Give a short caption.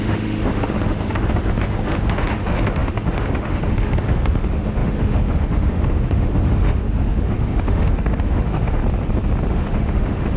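Motorboat underway at speed: its engine runs with a steady hum under rushing water and wind buffeting the microphone.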